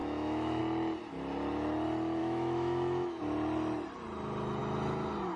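Dodge Challenger SRT's HEMI V8 held at high revs during a burnout, its spinning rear tyres adding a noisy hiss. The revs dip briefly about one and a half and three and a half seconds in, then fall away and cut off near the end.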